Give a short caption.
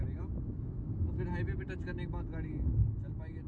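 A man talking inside a moving Suzuki car, over the steady low rumble of road and engine noise in the cabin.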